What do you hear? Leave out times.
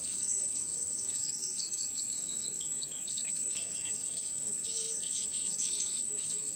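Outdoor ambience: a steady high-pitched insect drone with many short, high chirps and a few faint ticks.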